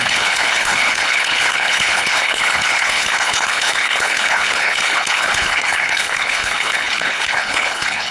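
A roomful of people applauding: dense, steady clapping that fades out near the end.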